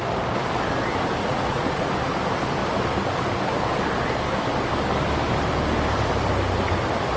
Maopukeng River, 埔里鎮桃米里 - Stream and Birds
Stream and Birds
Zoom H2n MS+XY